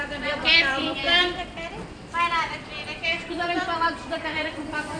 porto, mercato do bolhao - fruit sellers
fruit sellers, short soundwalk, (binaural)
Oporto, Portugal, 16 October, 10:20